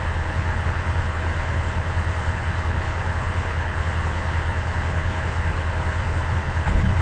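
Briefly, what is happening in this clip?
A steady low hum with an even hiss over it, unchanging in level and pitch, with a faint steady higher tone.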